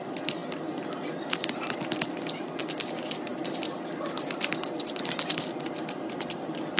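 Fork stirring and mashing a cinnamon-sugar mixture in a clear plastic container: quick, irregular clicks and scrapes of the fork against the plastic. A steady low hum runs underneath.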